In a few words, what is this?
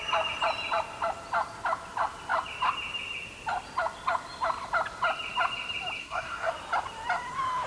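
turkey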